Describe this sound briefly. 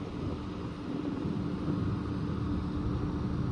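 Heavy diesel truck engine running at a steady speed, a constant hum over a low rumble.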